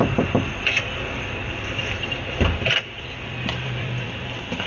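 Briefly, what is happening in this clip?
Handheld camcorder handling noise while being carried through a shop doorway.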